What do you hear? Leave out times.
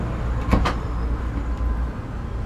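An emergency-vehicle siren passing on a nearby road.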